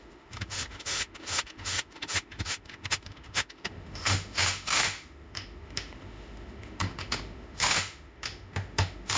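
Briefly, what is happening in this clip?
Socket ratchet clicking as it is swung back and forth to run down a nut on the clutch centre of a Honda CR85R engine.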